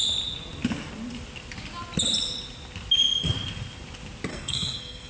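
Sports shoes squeak sharply on a sports-hall floor about four times as players run and cut. A handball bounces and is caught with a few dull knocks in between, echoing in the large hall.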